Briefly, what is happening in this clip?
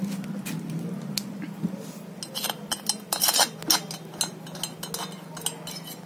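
Light metallic clicks and clinks of a 4 mm Allen key working the cylinder bolts of a petrol chainsaw's new bore kit, metal tapping on metal at irregular intervals, over a low steady hum.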